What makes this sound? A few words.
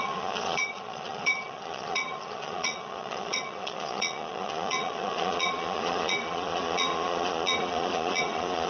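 locomotive bell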